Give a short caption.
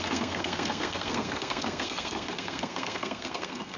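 Smallest 4-inch Rider hot air pumping engine running steadily, its mechanism making a fast, even run of clicks over a low hum.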